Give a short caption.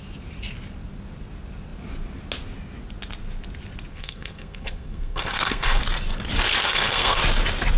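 A few faint clicks.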